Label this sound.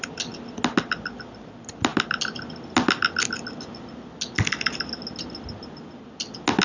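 computer keyboard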